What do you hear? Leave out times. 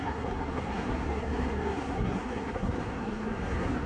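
Heavy diesel earthmoving machinery, bulldozers and dump trucks, running under load.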